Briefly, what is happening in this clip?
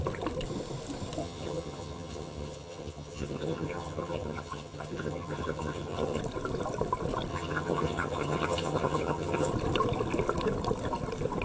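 Muffled underwater noise heard through a camera's waterproof housing: a steady crackling water sound with a few brief louder hissing rushes spread through it.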